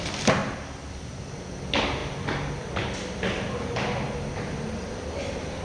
Cra., Medellín, Antioquia, Colombia - Ambiente Baño UdeM
Nombre: Ambiente baño UdeM
Hora: 11:00 am
Coordenadas: 6°13'55.5"N 75°36'45.0"W
Dirección: Cra. 89 ##30d-16, Medellín, Antioquia UdeM Bloque 10
Descripción: Sonido de un baño de la universidad de medellin de la facultad de comunicaciones
Sonido tónico: Se escucha constantemente sonidos de agua pueden venir de la canilla o de los inodoros, puertas y personas caminando
Sonido sonoro: Se escucha aveces como cierres de bolsos, secandose las manos.
Tiempo: 3:00 min
Grabado por Stiven Lopez Villa, Juan José González, Isabel Mendoza, Manuela Gallego
27 September 2021, 11:00